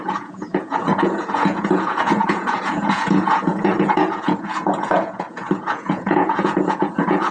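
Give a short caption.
Steel saucepan being scrubbed by hand with a scouring pad to get off stubborn stains.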